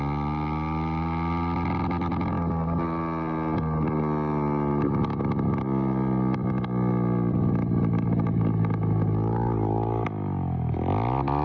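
Yamaha YBR's single-cylinder four-stroke engine running through an aftermarket HKS exhaust while riding. The note is loud, bassy and smooth and mostly holds steady, then dips in pitch and climbs again near the end as the throttle changes.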